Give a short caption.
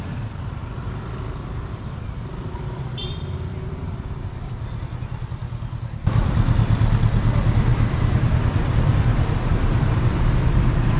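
Road traffic on a city street.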